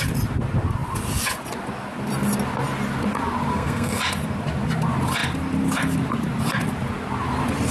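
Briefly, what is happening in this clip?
Kitchen knife slicing through raw taro and knocking on a wooden cutting board: about nine sharp, irregular chops.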